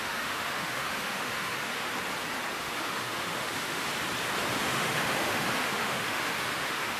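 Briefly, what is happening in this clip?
Steady rushing noise of a motorboat running across choppy water.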